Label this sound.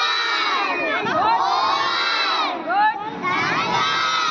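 children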